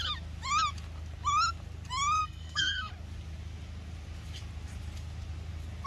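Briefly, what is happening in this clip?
Newborn macaque crying.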